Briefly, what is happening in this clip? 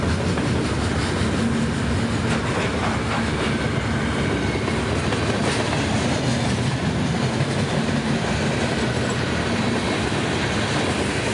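A CN freight train's cars rolling past at close range: a steady rumble of steel wheels on rail with a constant run of clicks.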